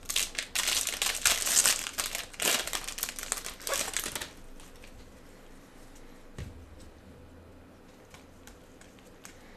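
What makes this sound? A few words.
pack wrapper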